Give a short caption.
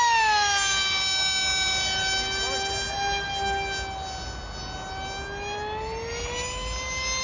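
Multiplex FunJet RC plane's electric motor and pusher propeller whining on two high-speed passes.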